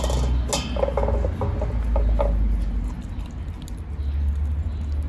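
A husky chewing raw chicken backs, with scattered clicks and small crunches, over a steady low rumble.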